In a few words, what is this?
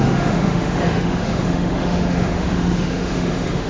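vehicle engine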